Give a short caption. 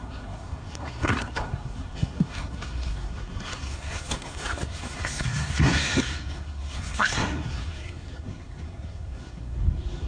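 Wet sponge being worked over car door paint to rinse it with water: irregular soft knocks, rubs and brief wet swishes.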